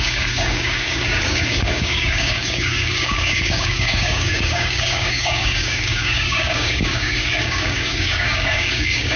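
Chicken and pumpkin stir fry sizzling faintly in a wok, a steady soft hiss with a few light ticks.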